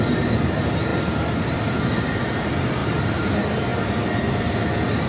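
Steady rushing ambient noise with no clear single source, and one sharp click just after the start.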